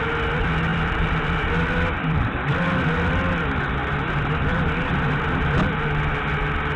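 Holy Stone quadcopter's motors and propellers whining in flight, picked up by its own onboard camera microphone. The pitch wavers up and down with throttle changes and dips about one and a half seconds in, and there is a single sharp click about five and a half seconds in.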